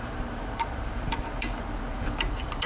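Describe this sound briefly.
Irregular light metallic clicks and taps as small parts inside a Winchester Model 42 shotgun's steel receiver are handled and fitted by hand.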